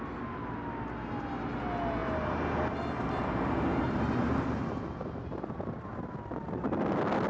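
Vehicles driving on a road, heard from a moving car: steady road and wind noise, with an engine whine that falls in pitch over about two and a half seconds and falls again near the end.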